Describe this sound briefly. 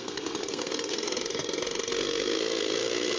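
An old Soviet tractor's small two-stroke pony (starting) engine running just after a cord pull-start, with a rapid, even firing beat.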